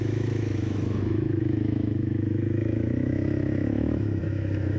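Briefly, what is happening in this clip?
Quad (ATV) engine running continuously at fairly steady revs, with small rises and falls in pitch and some clattering.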